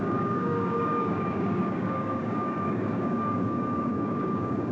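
Jet engines running steadily: a dense rushing roar with a constant high-pitched whine on top. The source is the Avro Arrow's twin Pratt & Whitney J75 turbojets.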